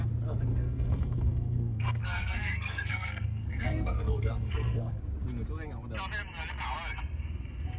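Low, steady drone of a Ford pickup's engine and tyres heard from inside the cabin while it drives on a sand track, with men talking over it.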